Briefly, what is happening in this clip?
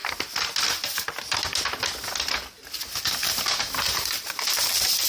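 Plastic carrier bag and bubble wrap crinkling and rustling as they are handled.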